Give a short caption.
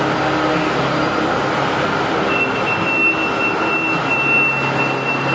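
Kubota DC-70 combine harvester's diesel engine running steadily while the tracked machine moves.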